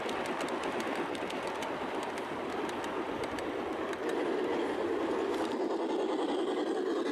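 Garden-railway model train running on outdoor track: coaches rolling along with rapid clicking from the wheels. About three and a half seconds in, the sound turns louder and steadier as a running hum without the clicks.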